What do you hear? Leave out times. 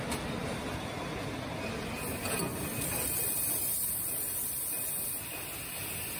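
1000 W fiber laser cutting machine cutting 4 mm carbon steel plate.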